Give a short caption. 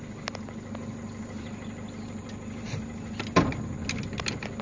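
Boat motor running steadily at low speed, with a scattered handful of short knocks.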